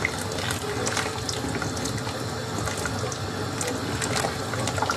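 Pot of nihari gravy simmering on a gas stove as a thin stream of flour slurry is poured into it: steady liquid bubbling with scattered small pops.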